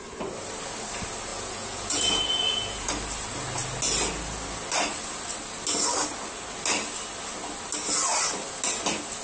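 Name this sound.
spatula stirring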